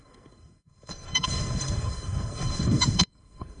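Quest Pro metal detector sounding two brief target tones about a second and a half apart, signalling a buried metal target, over a rough rustling noise. The sound starts and stops abruptly around them.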